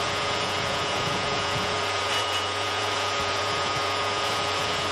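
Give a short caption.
Vacuum cleaner motor winding down and going nearly quiet.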